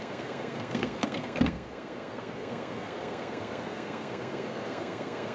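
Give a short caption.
Steady rushing of running water.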